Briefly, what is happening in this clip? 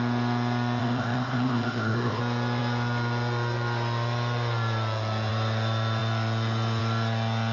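RedMax EBZ8560 backpack leaf blower's two-stroke engine running steadily at full throttle while blowing leaves.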